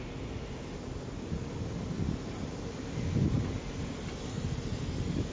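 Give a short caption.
Loaded HYA coal hopper wagons of a freight train rolling past.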